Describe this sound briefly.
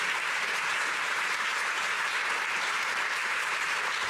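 A large seated audience applauding steadily, a dense even clapping.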